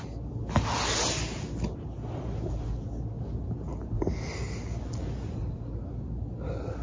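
A person shifting about on a carpeted floor and breathing, with a few sharp clicks and a long rustle about a second in, over a steady low hum.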